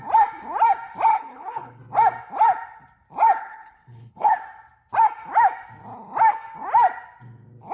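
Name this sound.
dog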